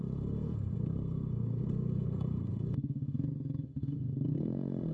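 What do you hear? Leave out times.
Honda Grom minibike engines running.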